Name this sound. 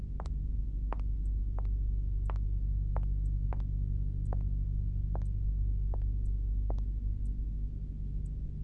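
footsteps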